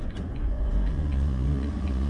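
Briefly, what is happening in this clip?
Ford Transit van's engine heard from inside the cab, pulling under way.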